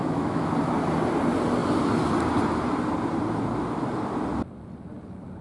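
A loud, steady rushing noise that cuts in abruptly just after the start and cuts out abruptly about four and a half seconds in.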